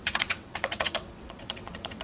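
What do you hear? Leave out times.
Bytech retro keyboard with round typewriter-style keycaps being typed on: faint key clicks in several short runs with pauses between.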